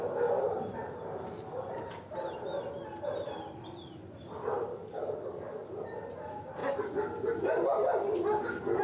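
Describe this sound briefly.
Dogs in a shelter kennel block barking again and again, sharp barks coming throughout over a steady background of more barking and yipping.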